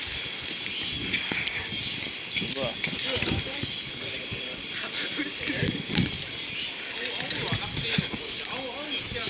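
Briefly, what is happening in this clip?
Scattered clicks and knocks of gear and camera handling.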